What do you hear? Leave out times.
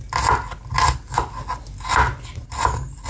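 A knife slicing shallots on a cutting board.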